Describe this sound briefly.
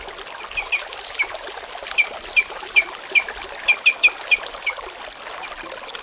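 Waterfall and river rapids rushing in a steady hiss.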